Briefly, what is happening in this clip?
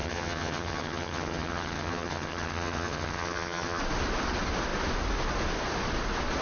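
Small sea waves breaking and washing up a sandy shore, a steady surf that swells louder a few times as bigger waves break.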